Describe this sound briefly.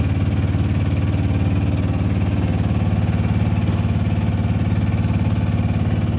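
Auto-rickshaw engine running steadily while driving, heard from aboard the auto.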